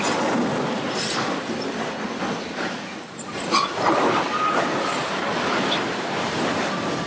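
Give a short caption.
A large mobile crane toppling over.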